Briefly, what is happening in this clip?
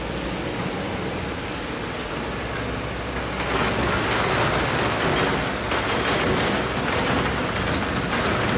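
Kobelco hydraulic excavator's diesel engine running steadily.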